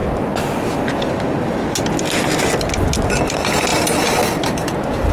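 Scattered light clinks and taps of mud crab pieces and a serving utensil against a pot and plate as chilli mud crab is dished up, over a faint steady hiss.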